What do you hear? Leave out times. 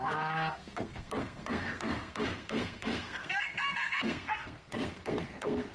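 Hammer driving nails into a wooden board.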